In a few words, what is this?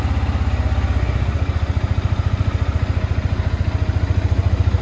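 motorcycle engine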